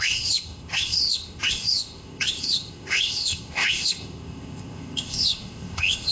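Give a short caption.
Caged baby monkey screaming over and over.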